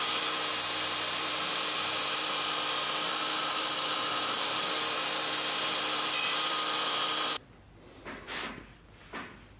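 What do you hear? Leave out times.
An electric power tool runs steadily.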